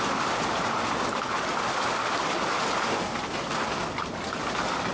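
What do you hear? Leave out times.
Torrential rain pelting down onto a waterlogged street and puddles, a dense steady hiss of drops that swells and eases.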